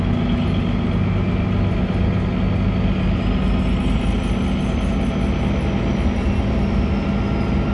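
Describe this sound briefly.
Interior sound of a MAN NG313 articulated bus under way.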